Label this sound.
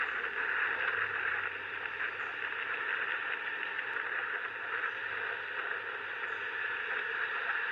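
hiss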